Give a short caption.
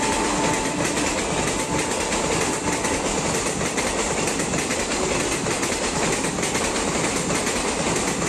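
Passenger train's coaches rushing past at speed, wheels clattering over the rail joints.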